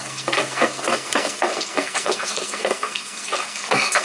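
Waffle batter being stirred by hand in a plastic bowl: irregular clicks and scrapes of the utensil against the bowl's side.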